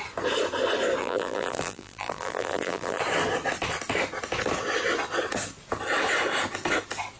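Stylus writing on a tablet screen: short scratchy strokes with light taps, coming in bursts with brief pauses between words.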